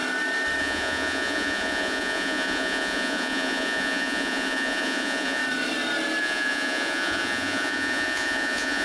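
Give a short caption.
Belt-driven spindle and 1100 W DC motor of an RCOG-25V mini milling machine (a PM-25MV clone).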